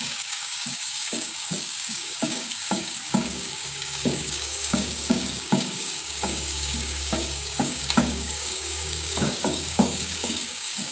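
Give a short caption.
Wooden spatula scraping and knocking against a nonstick frying pan while stirring chopped onion, tomato and browned meat, over a steady hiss of oil sizzling.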